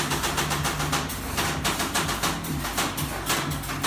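Metal spatulas chopping and scraping rapidly on the steel cold plate of a rolled ice cream counter, a fast, unbroken clatter of sharp strikes.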